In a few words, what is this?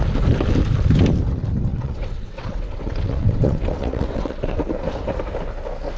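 off-road vehicle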